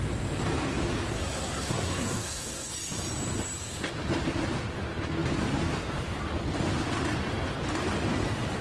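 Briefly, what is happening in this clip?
Freight train cars rolling past at close range.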